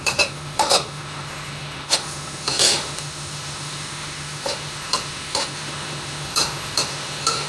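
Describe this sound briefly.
Green beans stir-frying in a metal wok with a little water added.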